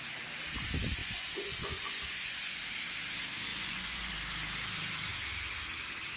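Compressed air hissing steadily out of leaks in a pressurised steel vacuum chamber during a 2–6 bar leak test, with a low hum beneath. Two dull knocks sound about one and two seconds in.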